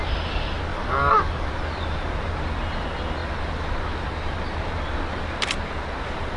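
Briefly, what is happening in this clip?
Outdoor background: a steady low rumble and hiss, with a few short bird calls.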